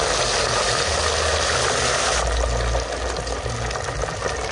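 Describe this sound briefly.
Whole hottentot seabream deep-frying in very hot oil.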